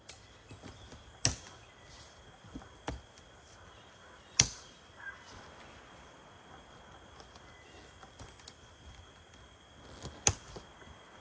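A few sharp clicks and knocks at irregular intervals, the loudest about one and a half, four and a half and ten and a half seconds in, over a faint steady high tone.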